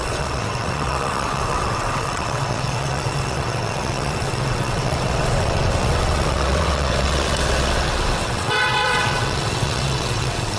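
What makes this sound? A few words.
car horn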